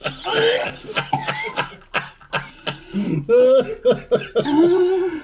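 People making wordless voice sounds while eating dry dog biscuits: coughing and chuckling, then a few drawn-out pitched vocal noises in the second half.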